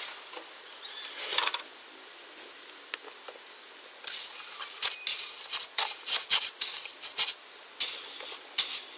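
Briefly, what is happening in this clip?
Damp sand-cement mix being worked into a wooden batako block mould with a trowel.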